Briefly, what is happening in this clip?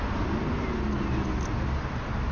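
Road traffic and vehicles running nearby as a steady rumble, with several clusters of sharp clicks and knocks.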